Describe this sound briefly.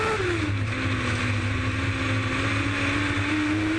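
Onboard sound of a lightning sprint car's 600cc motorcycle engine at racing speed on a dirt oval. Its pitch climbs steadily.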